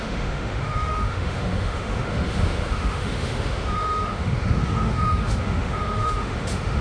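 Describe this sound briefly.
City street traffic rumbling steadily, with a vehicle's reversing alarm beeping over and over at one steady pitch.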